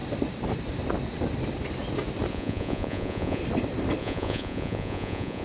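Passenger train running along the track, heard from the window of a moving coach: a steady rumble of wheels on rails with scattered irregular clicks over the rail joints.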